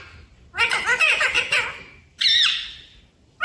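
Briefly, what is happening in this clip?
Green ring-necked parakeet chattering and squawking in quick rising-and-falling notes, in about six short phrases with brief pauses between them.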